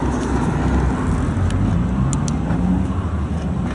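A car's engine running with a low steady rumble, its note rising slowly through the middle, with two light clicks about two and a half seconds in.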